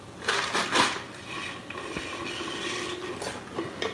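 Drinking from a cup held close to the microphone: short sips and rustling bursts about half a second in and again near the end, with softer scraping of the cup being handled between.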